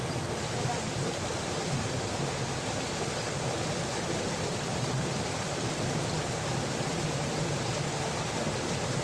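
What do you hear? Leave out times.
Steady rush of water flowing along an irrigation channel, pouring out of a culvert under a stone crossing.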